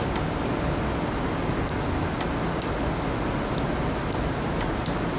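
Computer mouse clicks, about six at irregular intervals, as table column borders are dragged, over a steady low hiss.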